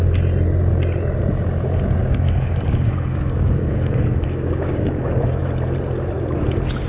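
Fast river water rushing over stones, a steady noise with a strong low rumble, with light splashes from a small hooked fish at the surface.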